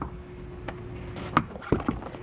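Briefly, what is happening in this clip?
A few sharp knocks and clicks from a removable boat seat cushion and its under-seat storage compartment being handled.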